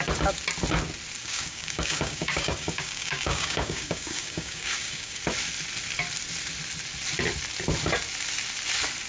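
Shrimp and vegetable fried rice sizzling in a frying pan as a wooden spatula stirs and turns it. A steady hiss of frying runs under frequent, irregular scrapes and taps of the spatula against the pan.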